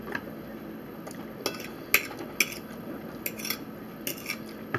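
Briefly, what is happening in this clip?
Eating at a table.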